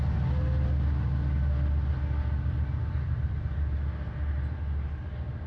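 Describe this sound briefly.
Rumble of a train going away down the line, a low rumble that slowly dies down.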